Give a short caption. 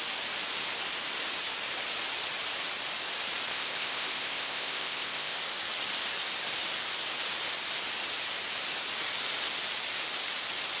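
Dry ice blasting nozzle firing compressed air and dry ice pellets at a lacquered metal part, stripping the grime off the finish: a loud, steady hiss with no break.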